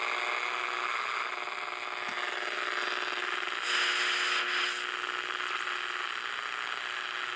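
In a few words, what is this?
radio static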